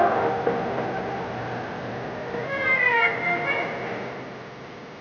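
Two drawn-out, meow-like cries that glide in pitch: one at the start and a second about two and a half seconds in. A single click comes about half a second in, and the sound fades away near the end.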